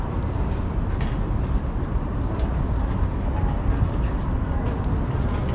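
Downtown city street ambience: a steady low rumble of traffic with scattered light clicks and taps.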